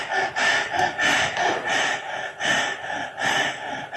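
An actor's rapid, harsh panting, about three to four breaths a second, staged as a man fighting for air during heart palpitations.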